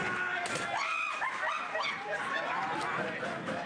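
Several voices shrieking and crying out in panic, high and overlapping, with a sharp knock about half a second in.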